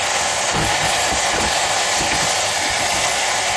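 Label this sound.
frying food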